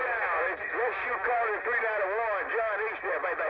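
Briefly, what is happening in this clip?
Another station's transmission coming through the speaker of a Cobra 148 GTL CB radio: a voice with a thin, narrow radio sound that cannot be made out.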